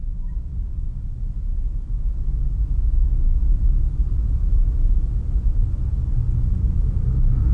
Hamm Westen, Germany - Morning Rush Hour...
… listening to the hum of the morning rush hour on the “Wilhelmstrasse” from inside the attic… I can hear people pulling up the blinds downstairs… I open the window…
…im dreieckigen Holzraum des Trockenbodens höre ich dem Brummen der “morning rush hour” auf der Wilhelmstrasse zu… irgendwo unter mir ziehen die Leute ihre Jalousien hoch… ich öffne eine der Dachluken…